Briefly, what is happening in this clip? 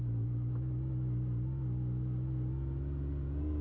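Yamaha YXZ side-by-side's three-cylinder engine running under way.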